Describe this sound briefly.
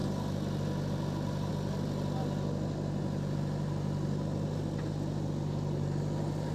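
Heavy diesel engine idling steadily.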